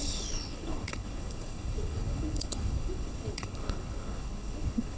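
Computer mouse clicking: three sharp single clicks spaced a second or so apart, over faint room hiss. A brief high chirp sounds at the very start.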